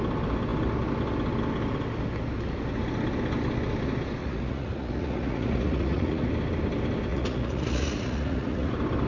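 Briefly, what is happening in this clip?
Fire engine's diesel engine idling steadily.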